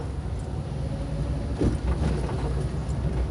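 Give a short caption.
Car interior noise while driving slowly on a town street: a steady low rumble of engine and tyres.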